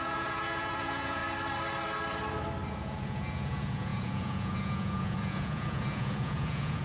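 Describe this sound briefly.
Canadian Pacific SD60 diesel locomotive sounding its horn in four blasts, long, long, short, long, the standard warning for a grade crossing, over the steady rumble of the diesel engines.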